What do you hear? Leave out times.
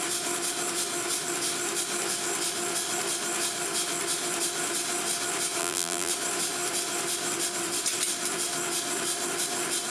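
Nazel 3B self-contained air power hammer running at idle with its ram not striking, the compressor beating out a fast, even rhythm. Over it sits a steady whistling tone, which the owner puts down to the valve timing being set slightly off.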